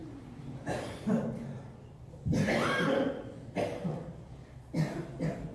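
A few separate coughs and throat-clearings from men in a seated congregation, the loudest about two and a half seconds in.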